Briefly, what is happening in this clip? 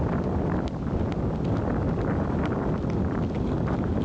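Wind buffeting the microphone of a power wheelchair moving fast, a dense, steady rumble with frequent light irregular taps over it.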